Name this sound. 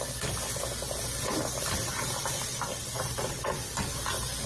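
sautéing vegetables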